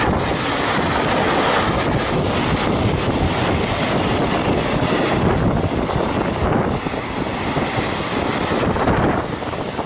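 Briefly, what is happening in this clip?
Container freight train hauled by an EF210 electric locomotive passing at speed close by.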